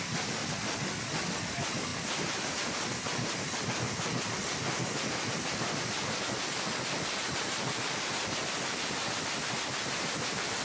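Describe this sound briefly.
Many metal disc shakers (patangomes) of a congada Moçambique group shaken together in rhythm, a loud dense steady rattle.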